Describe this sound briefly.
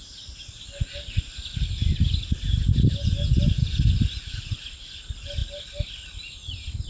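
Outdoor ambience of birds chirping.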